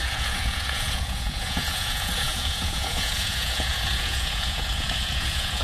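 Goulash ingredients sizzling in a camp cauldron over an open fire, a steady hiss with a few faint crackles, at the frying stage after the paprika and goulash spice go in and before water is added.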